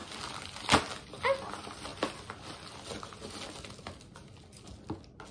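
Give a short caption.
Parcel wrapping crinkling and rustling as it is handled and cut open with scissors, with scattered snips and clicks.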